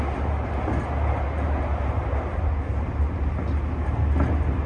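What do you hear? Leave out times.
Tobu 50000-series electric train running at speed, heard from inside the driver's cab: a steady low rumble of wheels and traction motors.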